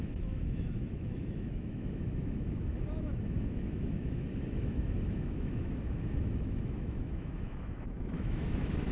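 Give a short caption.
Wind of flight buffeting an action camera's microphone on a tandem paraglider, a steady low rumble.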